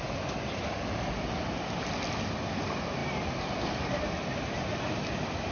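Steady rushing roar of a fast-flowing river, an even noise with no breaks.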